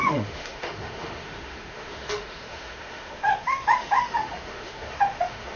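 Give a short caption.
Shih Tzu puppy whimpering.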